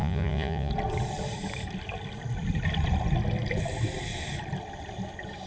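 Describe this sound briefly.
Scuba regulator breathing underwater.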